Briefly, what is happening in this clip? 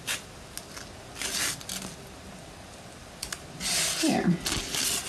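Hands rubbing and sliding a silk-screen stencil flat over a wooden sign board.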